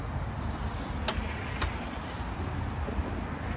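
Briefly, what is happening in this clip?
Steady city traffic noise: a low rumble under a general hiss.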